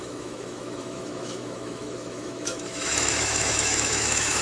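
Overlock (serger) sewing machine: a faint steady hum, then about three seconds in a fast, even run of stitching as the waistband seam is sewn.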